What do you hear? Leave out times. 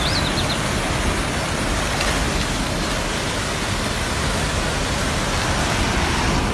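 Steady rushing of a muddy river in flood, running fast and high after heavy rain: an even, unbroken noise.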